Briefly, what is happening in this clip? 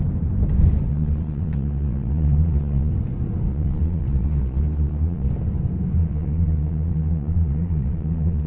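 Steady low rumble of a car heard from inside the cabin while it is driving, with a few faint small clicks.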